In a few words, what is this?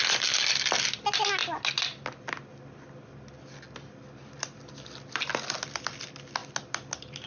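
plastic bag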